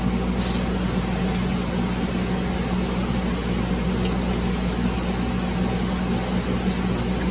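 Steady low mechanical hum, like a fan or appliance running in the room, with a few faint light clicks from a fork and plate while eating.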